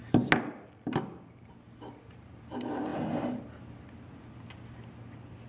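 Hand crimp tool crimping an RJ45 plug onto Cat5e cable: two sharp clicks less than half a second in and another about half a second in, then a brief rubbing scrape about two and a half seconds in.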